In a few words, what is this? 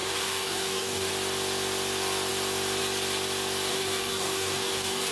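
angle grinder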